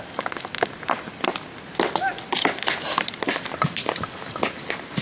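Footsteps on bare rock and loose stones, heard as irregular sharp clicks and knocks, with the clack of a bundle of dry firewood carried on the back. A short animal call sounds twice, once at the start and once about one and a half seconds in.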